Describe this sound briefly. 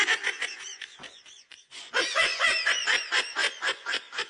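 Laughter.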